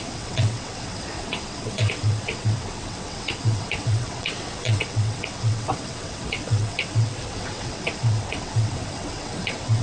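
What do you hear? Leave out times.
Homemade star-of-David magnet motor with copper coils running on test.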